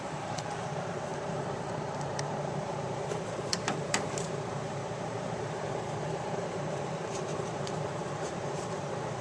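Steady background hum, with light clicks as a metal seatbelt adjuster bracket is handled against the steel chassis tube; the three sharpest come close together about three and a half seconds in.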